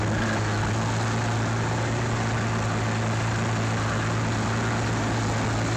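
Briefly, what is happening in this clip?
Towing motorboat's engine running steadily at speed.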